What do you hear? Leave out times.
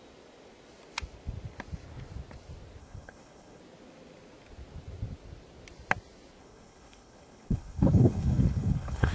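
Handling noise and rustling on a handheld camera's microphone.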